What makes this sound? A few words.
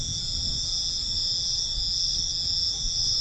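rooster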